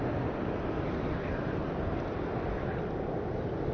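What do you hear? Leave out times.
Steady rushing of a small river's current, an even unbroken wash of moving water.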